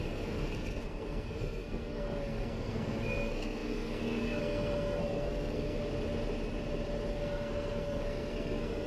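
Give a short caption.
Caterpillar 963 track loader's diesel engine running hard while the loader works a bucket of dirt, heard from inside the cab.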